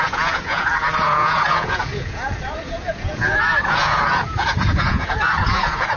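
A small group of penned domestic geese honking, several birds calling over one another in quick runs of calls with short pauses between them.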